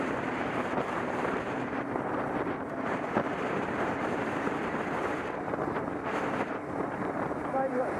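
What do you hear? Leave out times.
Wind rushing over a motorcycle rider's helmet-mounted microphone, with the bike's engine underneath, at about 80 km/h and played at quarter speed. The noise is a deep, smeared rush, and faint drawn-out engine tones slowly sink in pitch.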